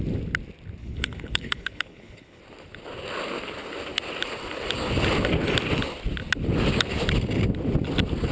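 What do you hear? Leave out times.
Skis sliding and scraping over snow on a downhill run, with wind rumbling on the microphone and scattered sharp clicks.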